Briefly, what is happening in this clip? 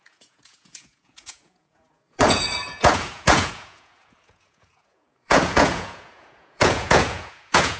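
Pistol shots fired in fast pairs and short strings during an IPSC stage run, with silent gaps as the shooter moves between positions.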